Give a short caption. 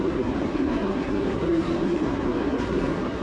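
Steady mechanical drone with a constant low hum, and a few faint ticks of wires being handled late on.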